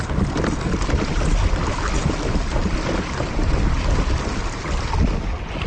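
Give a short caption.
Water splashing and dripping with scattered knocks and rattles of a landing net and gear on a plastic kayak as a netted striped bass is lifted from the water and laid on the deck. A low rumble of wind on the microphone runs under it.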